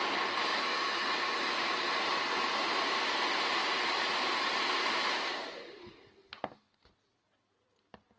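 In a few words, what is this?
hair dryer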